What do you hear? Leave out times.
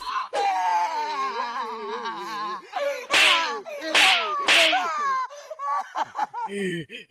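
Wordless yelling, groaning and screaming from a staged struggle.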